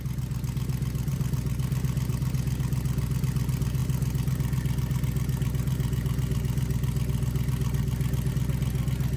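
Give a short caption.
Audi R8's 4.2-litre V8 cold-starting through an AWE Track exhaust.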